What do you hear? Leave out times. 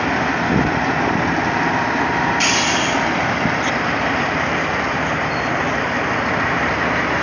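Semi-truck diesel engine running steadily as the tractor-trailer backs up.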